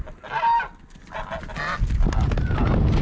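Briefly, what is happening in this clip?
A flock of Chinese and African geese honking.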